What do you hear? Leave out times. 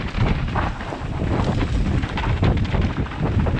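Wind buffeting the microphone of a helmet-mounted camera on a fast downhill mountain-bike descent, with tyres running over dry, dusty dirt and repeated knocks and rattles as the bike hits bumps.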